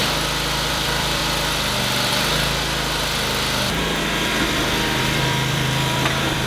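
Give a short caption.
Toro Wheel Horse 522xi garden tractor's engine cranking.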